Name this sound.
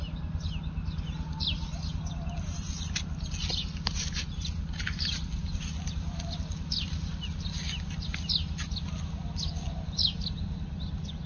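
bird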